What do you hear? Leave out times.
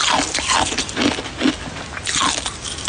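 A person chewing mouthfuls of icicle ice: a dense run of irregular, crisp crunches as the ice is bitten and ground between the teeth.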